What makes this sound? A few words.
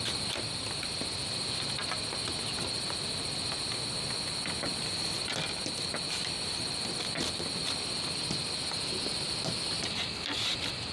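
bamboo strips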